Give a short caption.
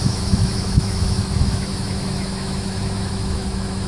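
Summer outdoor ambience: insects buzz steadily and high over a low, steady motor-like hum.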